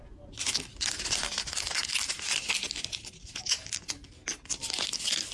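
Thin plastic wrapper packet crinkling and rustling as it is handled, in quick, irregular crackles.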